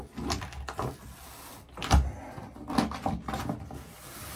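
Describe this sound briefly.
An old peel-and-stick bath mat being pulled up by hand from a bathtub floor.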